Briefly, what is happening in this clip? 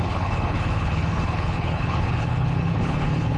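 Yamaha YBR125's single-cylinder four-stroke engine running steadily.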